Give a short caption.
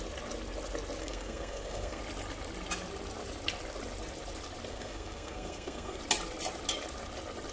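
Chicken curry bubbling as it simmers in an open aluminium pressure-cooker pot over a stove flame. It makes a steady bubbling hiss, with a handful of small sharp pops.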